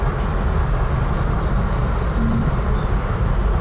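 Steady background noise with a faint, continuous high-pitched whine and no speech.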